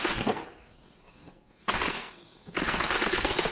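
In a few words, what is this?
scissors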